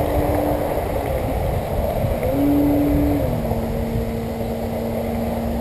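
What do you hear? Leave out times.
Distant whine of an RC aerobatic plane's Motrofly 3615 625KV brushless motor and propeller flying overhead.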